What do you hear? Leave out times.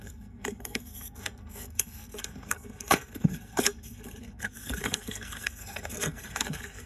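Small paperboard toy box being opened by hand: flaps scraping and rustling, the inner white box slid out, with scattered sharp clicks and taps.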